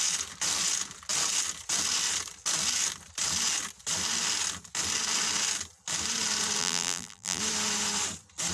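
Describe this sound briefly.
Portable mini bottle blender pulsed over and over, its small motor whirring in bursts as it blends dragon fruit, ice and milk.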